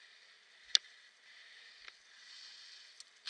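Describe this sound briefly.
Off-road kick scooter rolling over a bumpy grass track: a steady hiss with several sharp knocks and rattles.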